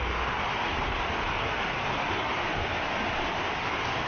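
Steady, even rushing of flowing river water.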